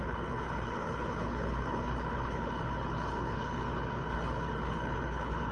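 LG window air conditioner running just after its compressor has kicked on: the fan blowing with a steady low hum and several steady high whining tones over it, unchanging throughout.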